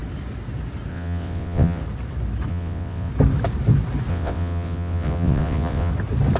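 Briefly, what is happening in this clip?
Car heard from inside the cabin while driven slowly over a potholed, broken road: a steady low rumble of engine and tyres.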